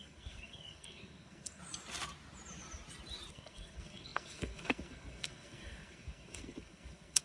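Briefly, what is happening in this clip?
Small birds chirping, with scattered sharp clicks and snaps from kindling being handled at a small fire.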